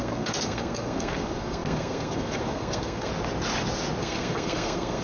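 Handling noise from a rolled length of black nylon fabric on a cutting table: a few light clicks in the first second, one sharper tap just under two seconds in, then faint rustling.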